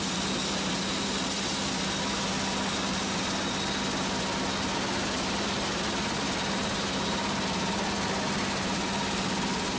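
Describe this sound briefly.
Nut chopping machine and its vibrating grading screens running steadily: an unchanging motor hum under a broad hiss and rattle of chopped nut pieces shaking across the screens.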